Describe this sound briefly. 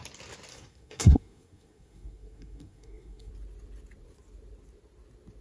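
Plastic packaging crinkling and tearing as a toy is unwrapped.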